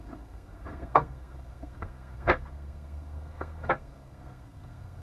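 Wooden plank bed knocking as it is pressed on by hand and then sat on, three sharp knocks a little over a second apart with fainter creaks between. The frame is settling down onto its supports.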